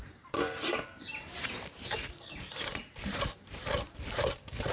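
A hen clucking a few times. Near the end, ripe palm-fruit pulp is rubbed in strokes about half a second apart over a net stretched on a wooden slatted frame.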